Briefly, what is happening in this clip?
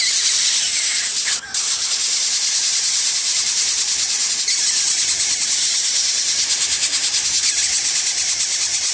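Coucal nestlings begging at the nest.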